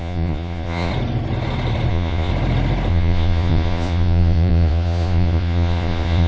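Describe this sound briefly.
Caterpillar 3406B inline-six turbo diesel of a Freightliner dump truck running steadily.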